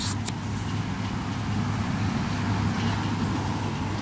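A steady low hum under light rustling and a couple of small clicks from photobook pages being handled near the start.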